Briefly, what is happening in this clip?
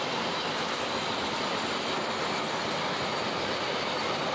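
Long container freight train rolling past, its flat wagons making a steady noise of wheels on rail.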